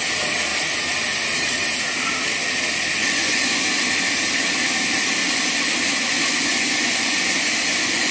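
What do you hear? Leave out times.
Horizontal band sawmill blade cutting lengthwise through a babul log as the carriage feeds it, a steady, loud, high-pitched saw noise over the hum of the electric drive.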